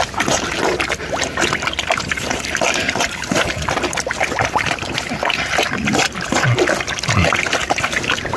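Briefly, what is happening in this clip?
Several animals noisily lapping and slurping milk, a steady run of wet smacking and sloshing sounds with the odd grunt.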